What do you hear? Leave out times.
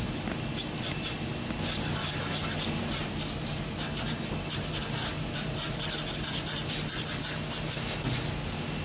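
Graphite pencil scratching on drawing paper in runs of quick short strokes, hatching fur; faint.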